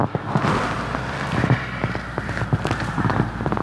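Cabin of a 2000 Corvette C5 convertible moving off with the top up: a low, steady engine and road rumble with many small irregular clicks and crackles over it.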